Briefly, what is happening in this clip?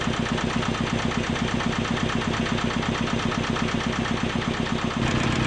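Lister FR2 two-cylinder diesel engine driving a generator, running steadily with a rapid knocking beat.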